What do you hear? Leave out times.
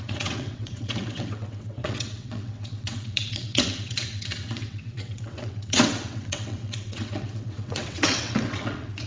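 Scattered clicks, taps and creaks of a flatscreen TV's plastic and metal panel parts being handled and pried at while its circuit board is freed, with a few sharper knocks, over a steady low hum.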